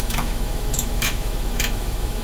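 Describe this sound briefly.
Computer mouse and keyboard clicks: about nine short, sharp clicks at irregular intervals over a faint steady hum from the recording.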